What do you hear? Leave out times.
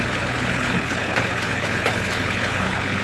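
Two farm tractors' diesel engines running under load as they pull a motorcycle apart.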